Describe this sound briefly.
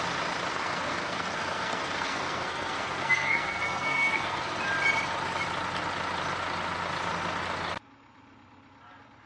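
Diesel engine of a Unimog truck running steadily while it tows and positions a trailer, with a few short high-pitched tones now and then.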